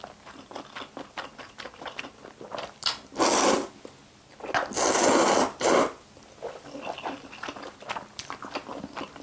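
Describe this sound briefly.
Close-miked eating of chewy spicy instant noodles: steady wet chewing and mouth clicks, broken by four loud slurps of noodles.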